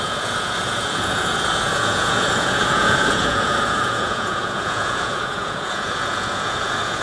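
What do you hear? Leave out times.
Motorcycle engine running under way with wind noise rushing over the microphone; the engine note sags and swells.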